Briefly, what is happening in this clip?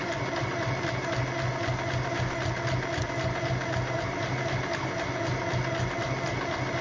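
Small white mini electric sewing machine stitching: a brief burst.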